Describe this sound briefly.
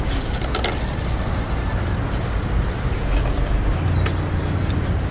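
Carving knife slicing and paring green cherry wood.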